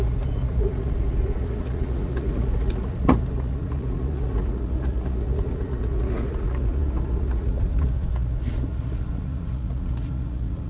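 Jeep Wrangler TJ engine running steadily at low speed while crawling off-road, with one sharp knock about three seconds in.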